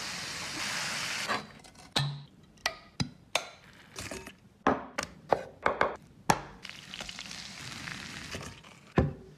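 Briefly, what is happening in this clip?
Food-preparation sounds: a run of short knocks, taps and clinks of utensils, bowls and food being handled.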